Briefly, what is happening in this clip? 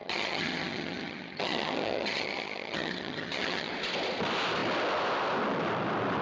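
Rapid, dense rattling like machine-gun fire in a musique concrète sound score.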